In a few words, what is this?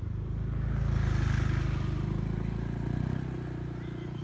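motorcycle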